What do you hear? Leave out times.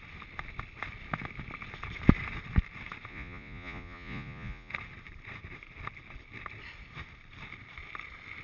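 Giant Trance 1 full-suspension mountain bike riding fast over a rough forest trail: constant tyre rumble with many small rattles and knocks from the bike.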